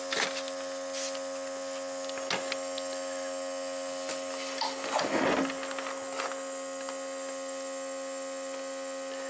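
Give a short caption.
Small battery-powered smoke machine's air pump running with a steady hum, holding pressure inside a headlight housing for a leak test. A few brief handling clicks and rustles sound over it.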